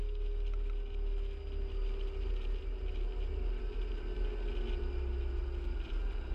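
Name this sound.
applicator engine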